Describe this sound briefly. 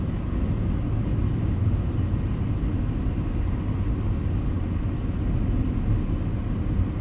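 Steady low rumble of a moving car, engine and tyre noise heard from inside the cabin while driving at an even speed.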